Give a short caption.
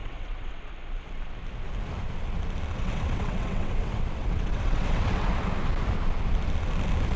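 Rushing roar of a gas-fed live-fire training prop as released gas ignites into a fireball, starting at once and building steadily louder.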